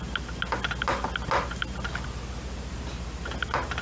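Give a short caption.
Small cutters snipping the excess capacitor leads off the solder side of a freshly recapped amplifier circuit board: a scatter of sharp clicks.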